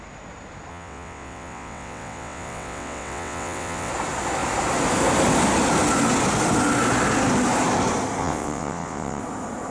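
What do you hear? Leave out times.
Northern Class 195 diesel multiple unit approaching and passing.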